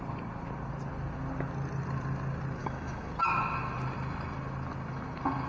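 Tennis ball struck back and forth on an outdoor hard court: faint racket hits and bounces over a steady low hum, with one sharp, loud sound and a brief ring about three and a half seconds in.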